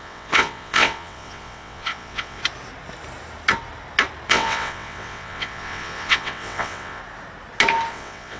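A steel pry bar striking the alternator's metal mounting tab: about six sharp clanks, several with a short ringing tone, with lighter taps between them, as the stuck tab is knocked to try to reset it.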